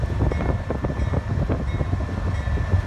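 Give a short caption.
A lash-up of BNSF GE diesel-electric locomotives passing close by at full throttle, throwing black exhaust.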